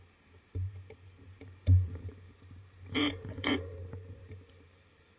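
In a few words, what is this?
cough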